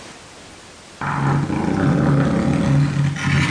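Stick of chalk dragged in an arc across a blackboard, skipping and chattering so that it leaves a dotted line: a low, buzzing rattle that starts about a second in and lasts about two and a half seconds.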